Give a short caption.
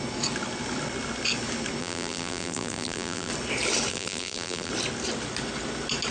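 Someone eating cereal from a bowl with a spoon: crunchy chewing and a few sharp clinks of the spoon against the bowl, over a steady low room hum.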